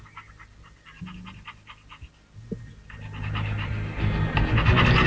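Labrador retriever panting with quick, even breaths. A low rumble comes up under it from about two and a half seconds in and grows louder.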